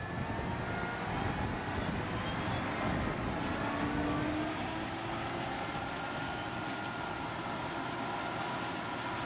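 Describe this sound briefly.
Vacuum truck's blower spooling up.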